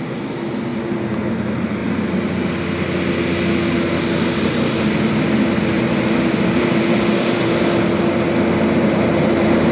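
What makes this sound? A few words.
truck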